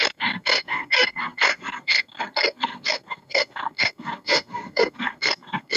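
A woman doing breath of fire: rapid, rhythmic, forceful exhales through the nose, about four a second, steady and even.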